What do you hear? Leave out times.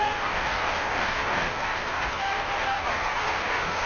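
Audience applauding and cheering, with voices calling out in rising and falling shouts over the clapping.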